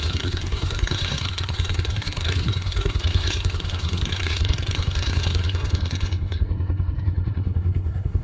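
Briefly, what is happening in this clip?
Utility vehicle engine running steadily at idle.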